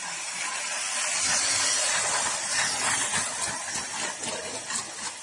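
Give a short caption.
Toy train running on plastic floor track.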